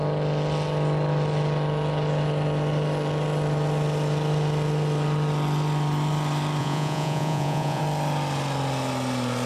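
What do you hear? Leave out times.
John Deere 6920's six-cylinder diesel engine running hard under heavy load, dragging a 6,000 kg pulling sled.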